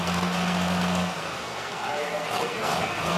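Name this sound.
tractor engine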